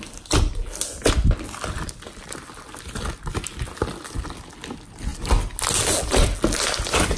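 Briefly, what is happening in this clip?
Hands squishing, squeezing and stretching glossy slime mixed with foam beads and glitter, making a run of irregular sticky clicks, pops and crackles.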